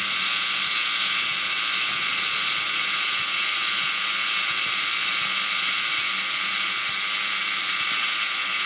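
Zorki 4 rangefinder camera's clockwork self-timer running down after release, a faint, steady mechanical sound.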